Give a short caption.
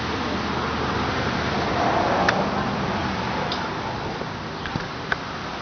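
Steady hiss of background noise with rustling from a handheld phone being moved about.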